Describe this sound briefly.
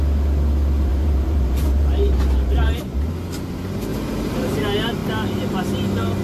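Mercedes-Benz truck's diesel engine pulling steadily up a grade in fourth gear high range, heard from inside the cab.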